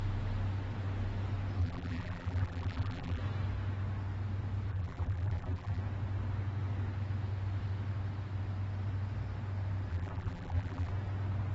Vodnikova ulica, Ptuj, Slovenija - Sound of broken piano and cars from Fuerstova hiša
Fuerstova hiša is cultural space with many artist involved. There is also one broken piano to play. Sound was recorded on 1.7.2018 with Zoom H1
Ptuj, Slovenia, 1 July 2018